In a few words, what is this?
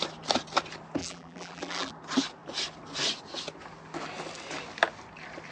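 brush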